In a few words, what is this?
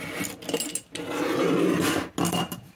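pen jar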